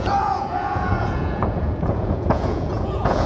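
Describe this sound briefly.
Thuds of wrestlers' bodies hitting the canvas of a wrestling ring, several times.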